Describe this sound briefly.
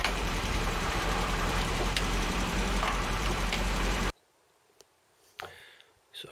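Land Rover Series 3 engine running on a static test through a freshly fitted reconditioned gearbox and transfer box, propshafts off, while the gears are worked in and out. The engine note shifts several times as gears are engaged. Selection is very tight, as the new synchronisers and heavy detent springs have not yet freed up.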